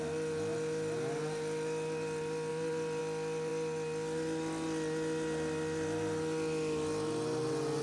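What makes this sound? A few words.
brush cutter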